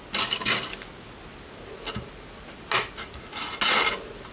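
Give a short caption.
Thin metal cutting dies clicking and clinking as they are handled and laid onto a sheet of card.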